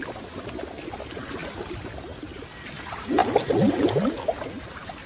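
Muddy water sloshing and gurgling in a mineral pool worked by forest elephants. A quick run of gurgles comes a little over two and a half seconds in, and heavier sloshing builds near the end.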